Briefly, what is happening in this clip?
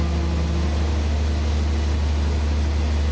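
Large band sawmill running and cutting through a thick hardwood slab: a steady low motor hum.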